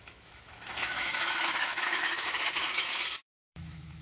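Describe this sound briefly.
A pickup truck's engine idling steadily.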